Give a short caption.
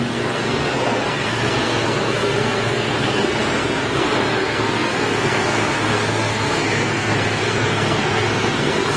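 ATR 72-500's twin turboprop engines at takeoff power, six-bladed propellers, giving a loud steady drone with a low propeller hum.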